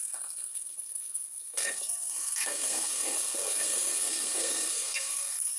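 Diced potatoes sizzling in hot oil in an aluminium handi, growing louder about one and a half seconds in. A metal spoon stirs them, with a few sharp knocks and scrapes against the pot.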